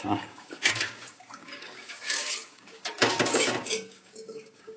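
Metal pots and utensils clinking and clattering at a makeshift sink, with a little water splashing as water is poured for washing.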